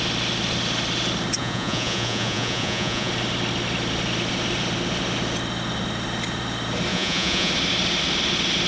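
Milling machine spindle running steadily while a spiral cutter bores into an aluminium block, the motor hum overlaid by a higher cutting hiss. The cutting hiss drops out briefly about five and a half seconds in and returns a second and a half later, with a couple of sharp ticks along the way.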